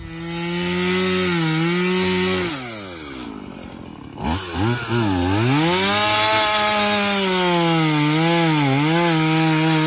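A small handheld power saw runs fast and steady, then winds down about two and a half seconds in. It starts up again sharply a moment later and keeps running, its pitch dipping and wavering as it cuts under load.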